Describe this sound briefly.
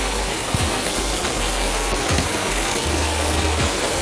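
Boiled corn cobs sizzling gently in melted butter, garlic and Cajun spices in a frying pan over low heat: a steady hiss.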